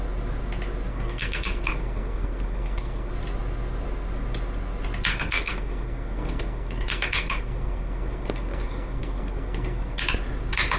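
Computer keyboard keys tapped in short bursts of clicks every second or two, the G and Y keys pressed over and over to nudge vertices along one axis in Blender. A faint steady low hum lies under the clicks.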